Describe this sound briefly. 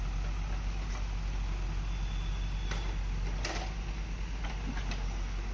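Diesel engines of JCB 3DX and 2DX backhoe loaders running steadily while digging.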